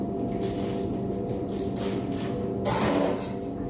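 Steady hum of kitchen equipment with faint knocks of handling, and one short, loud rustling clatter about three seconds in.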